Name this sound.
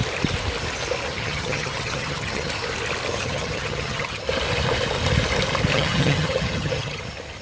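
water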